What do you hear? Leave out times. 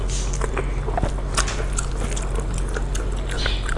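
Close-miked chewing and mouth sounds of a person eating rice and mutton curry, with the soft squish and clicks of fingers mixing rice and gravy on a steel plate. A steady low hum runs underneath.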